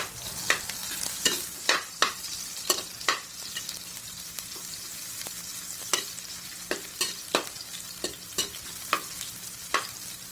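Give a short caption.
Sliced onions and garlic sizzling in hot oil in a metal wok, with a metal spatula clinking and scraping against the pan as it stirs.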